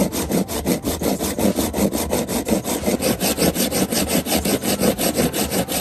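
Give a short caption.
Hand saw cutting through a wooden block with fast, steady back-and-forth strokes, the teeth rasping through the wood.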